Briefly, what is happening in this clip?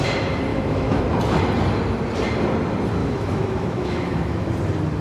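London Underground 1973 Stock Piccadilly line train pulling into the platform: rumbling and clicking over the rails with a falling whine as it brakes to a stop.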